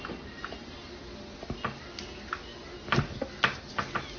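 A cigarette being lit with a lighter and drawn on: a few faint, scattered clicks and crackles, more of them in the second half.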